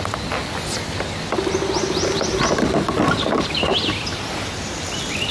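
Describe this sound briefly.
Insects droning in a steady high buzz, with birds calling in short repeated phrases.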